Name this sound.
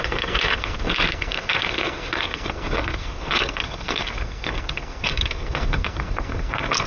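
footsteps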